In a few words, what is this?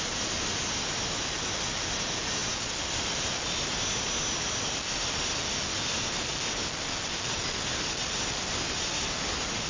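belt sander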